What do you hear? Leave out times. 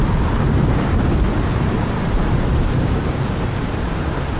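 Steady rain falling, with thunder.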